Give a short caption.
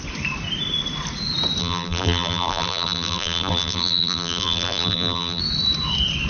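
Birds calling in a run of short, rising whistled notes over a steady high whine, with scattered light knocks on the small boat.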